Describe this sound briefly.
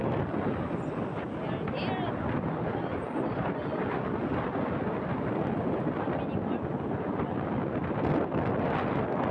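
Wind rushing over the microphone of a moving motorcycle, rising and falling, with the motorcycle's engine and road noise beneath.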